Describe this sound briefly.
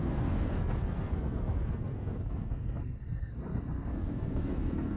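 Dual-sport motorcycle engine running under way, its note climbing and dropping several times as it accelerates and shifts, over a steady low rumble of wind on the microphone.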